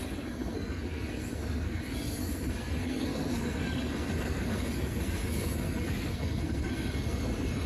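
Union Pacific manifest freight train's cars rolling past through a grade crossing: loud, steady noise of steel wheels running on the rails, growing a little louder about one and a half seconds in.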